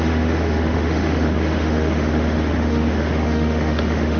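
Steady engine and road noise of a car driving along, heard from inside the cabin, with a constant low hum under it.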